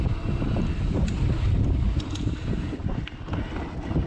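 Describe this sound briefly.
Mountain bike riding fast down a dirt singletrack: wind buffeting the microphone and tyres rumbling over the trail, with scattered sharp clicks and rattles from the bike over bumps.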